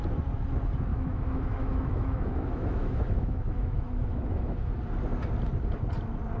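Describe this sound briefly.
Engwe EP-2 Pro e-bike under way: its 750 W electric motor whines with a pitch that slides up and down with speed, over heavy wind rumble on the microphone and road noise from the fat tyres.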